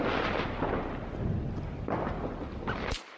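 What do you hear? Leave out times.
Bang snaps (paper-wrapped snappers) cracking one at a time as they are thrown down onto paving stones. There are several sharp snaps at uneven intervals.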